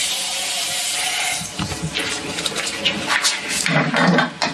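Kitchen tap running water into a stainless steel saucepan, stopping after about a second and a half. Then a series of metallic clinks and knocks as the pot is handled.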